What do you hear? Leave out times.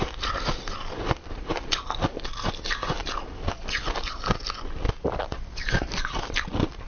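Matcha-dusted ice being bitten and crunched between the teeth, with chewing: a dense run of crisp cracks that barely lets up.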